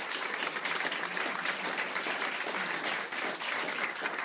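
A roomful of people applauding, dense steady clapping.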